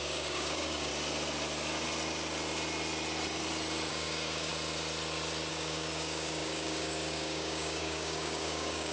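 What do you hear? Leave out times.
John Deere 2653A trim reel mower's Yanmar diesel engine running at a steady speed.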